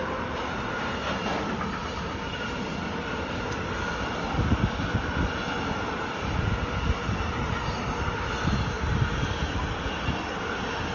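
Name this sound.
freight train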